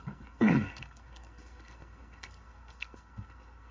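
A man gives one short grunt falling in pitch, like clearing his throat, about half a second in. Then come faint wet mouth clicks of chewing roti and curry.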